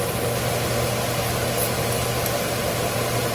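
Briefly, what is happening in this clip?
A steady low mechanical hum, as from a motor running.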